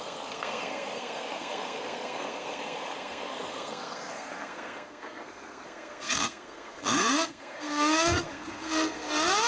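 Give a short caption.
Homemade RC turbofan engine starting on propane gas.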